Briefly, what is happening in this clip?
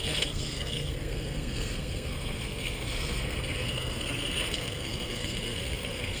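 Aerosol can of evaporator coil cleaner hissing as it is sprayed onto the coil, the hiss steady with a few swells.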